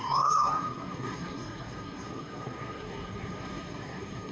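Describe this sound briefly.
Asian koel calling.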